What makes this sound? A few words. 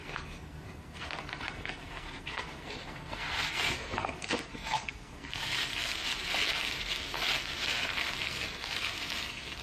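packaging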